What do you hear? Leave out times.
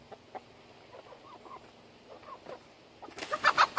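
Chicken hens clucking softly and intermittently.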